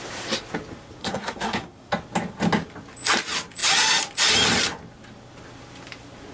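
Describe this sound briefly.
Cordless drill-driver spinning in short runs as it backs out the screws holding the metal cover on a breaker panel, with clicks and knocks between the runs.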